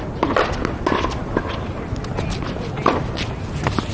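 A few short, sharp knocks of a tennis ball bounced on a hard court between points, about every half second around the first second and once more near the end.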